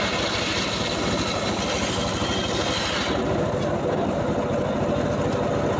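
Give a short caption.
Homemade circular sawmill ripping logs lengthwise: a steady machine drone with a high hiss while the blade is in the wood.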